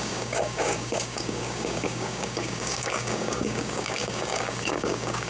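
Close-miked chewing and biting of natto rice, with frequent short sharp clicks; the loudest come about half a second in and about three and a half seconds in.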